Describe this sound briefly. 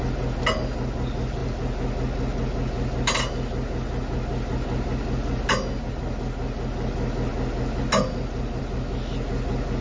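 Fishing boat's engine running steadily at idle.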